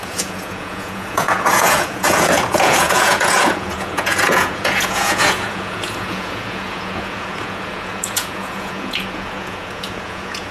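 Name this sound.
ice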